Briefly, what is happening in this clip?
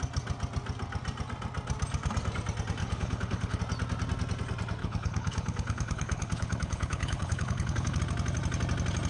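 Single-cylinder diesel engine of a Kubota two-wheel walking tractor running under load, pulling a disc plough through dry soil, with a fast, even chug.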